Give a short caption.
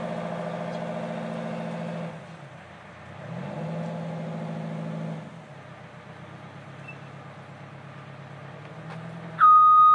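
Fire truck engine running as it drives slowly, revving up and easing off several times.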